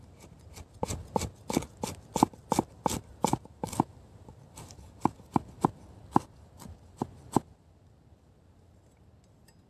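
Cleaver chopping garlic cloves on a wooden cutting board: a quick series of sharp knocks of the blade on the board, about three a second, with a short pause midway. The chopping stops about seven and a half seconds in.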